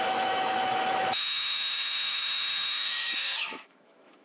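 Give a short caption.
Metal lathe running in reverse while turning an aluminum workpiece: a loud, steady mechanical whine with several held tones.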